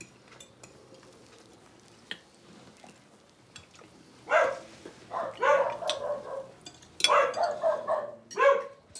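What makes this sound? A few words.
dog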